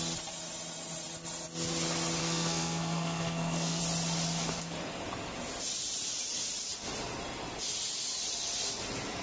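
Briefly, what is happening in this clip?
Automatic facial-tissue production and packing machinery running.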